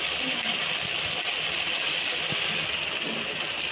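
Tomato mixture sizzling steadily in a frying pan, with a few faint clicks.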